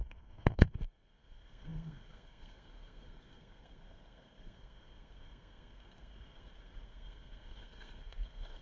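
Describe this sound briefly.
Water sloshing and lightly splashing around a float tube while a hooked northern pike is drawn to the surface.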